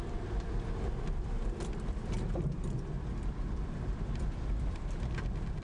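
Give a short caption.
Vehicle driving a dirt road, heard from inside the cab: loud rumble of tyres and engine with crackle from the road surface, broken several times by short dropouts.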